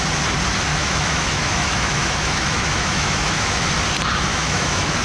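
Boeing 787 in its landing rollout with thrust reversers deployed, heard from the flight deck: a steady, loud roar of reverse thrust and rolling, with a deep rumble underneath.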